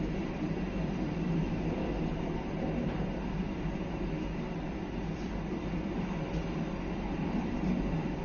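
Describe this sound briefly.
KA Kaligung passenger train running along the line: a steady rumble of wheels on rail, with a few sharp ticks now and then.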